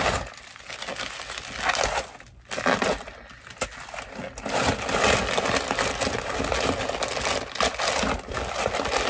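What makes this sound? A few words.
plastic bag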